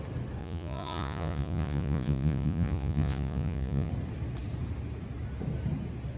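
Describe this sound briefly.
Horse galloping hard on soft arena dirt: a fast, continuous run of hoofbeats over a steady low hum.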